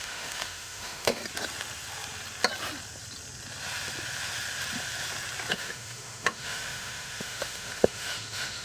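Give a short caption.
Crickets stir-frying with chili and herbs in a wok over a wood fire.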